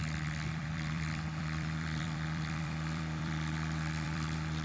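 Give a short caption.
Sonalika GardenTrac mini tractor's diesel engine running under load as it pulls a rotary tiller through wet paddy mud.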